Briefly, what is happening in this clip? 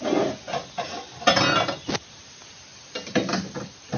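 Steady high-pitched drone of insects in the palm plantation, with scattered knocks and thumps.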